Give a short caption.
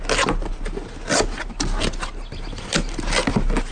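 A cardboard parts box being handled and opened: irregular taps, scrapes and rustles of the cardboard flaps.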